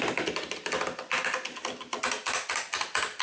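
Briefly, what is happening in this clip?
Fast typing on a Royal Kludge RK89 mechanical keyboard with Royal Kludge's own red linear switches: a dense run of keystroke clacks.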